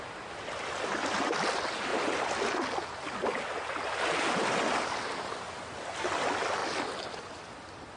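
Ocean surf washing ashore in repeated swells of rushing noise, the loudest wave a little before halfway through, fading quieter near the end, with a few faint clicks.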